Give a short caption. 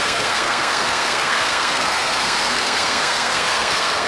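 Loud, steady wind rush over a helmet-mounted camera on a Kawasaki ZX-6R sport bike at freeway speed.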